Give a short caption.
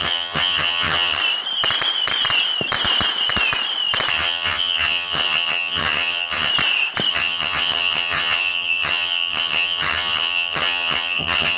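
Consumer ground fireworks going off: a high, wavering whistle over a stream of sharp pops and crackles.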